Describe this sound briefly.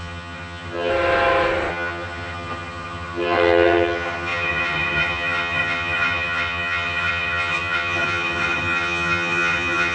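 Diesel locomotive's multi-note air horn sounding six blasts, the later ones longer and louder as the train draws near.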